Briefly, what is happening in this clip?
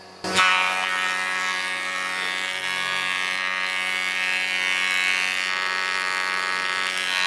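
Electric power tool motor running steadily on wood.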